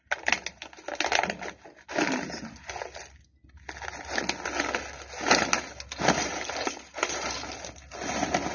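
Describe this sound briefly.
Metallised foil snack bag crinkling and crackling as it is handled, torn open and shaken to pour out crisp potato snack chips, with crunching of the chips.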